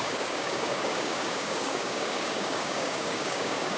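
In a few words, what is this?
stream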